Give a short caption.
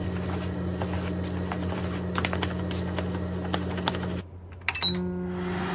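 Small clicks, taps and rustles of food being handled: a sauce sachet squeezed and chopsticks stirring noodles against a paper cup, over a steady low hum.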